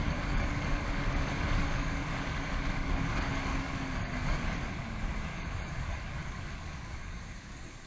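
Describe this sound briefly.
Sea-Doo personal watercraft running under way across a lake, its engine tone steady over rushing wind and water.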